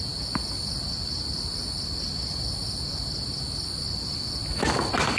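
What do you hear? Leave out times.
Tennis ball hit on a serve.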